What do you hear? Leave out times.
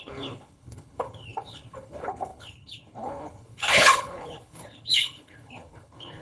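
Ayam Ketawa ('laughing chicken') roosters clucking and calling while pecking feed from a metal bowl. Sharp knocks of beaks on the bowl come now and then.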